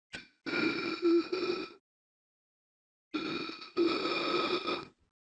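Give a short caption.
A person gasping for air.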